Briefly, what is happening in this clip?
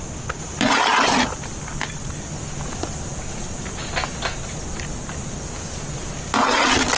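Insects drone steadily at a high pitch.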